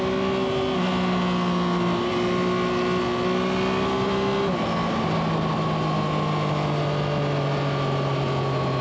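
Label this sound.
motorcycle engine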